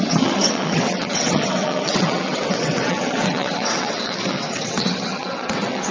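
Several basketballs bouncing on a hardwood gym floor, with irregular sharp thumps, and short high-pitched sneaker squeaks, all echoing in a large gym.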